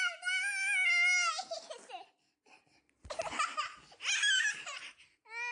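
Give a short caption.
Two-year-old girl squealing and laughing close to the microphone.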